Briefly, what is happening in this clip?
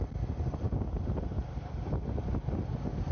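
Motorbike engine running under heavy wind buffeting on the microphone while riding.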